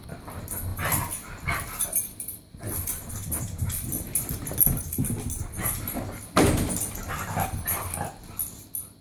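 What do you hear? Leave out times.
Two beagles play-fighting.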